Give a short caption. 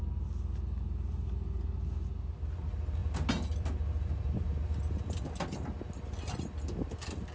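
Wrecker's engine running at raised speed to drive its hydraulic wheel-lift, a steady low drone.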